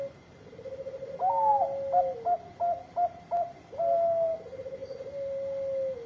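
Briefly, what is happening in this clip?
Zebra dove (perkutut) cooing in repeated phrases: a short lead note, a quick rattling trill.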